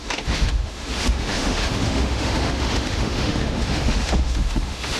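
Wind buffeting the microphone, with rushing water, as a log flume boat tips over the crest of its drop and starts down.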